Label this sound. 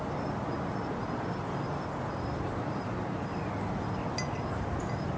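outdoor ambience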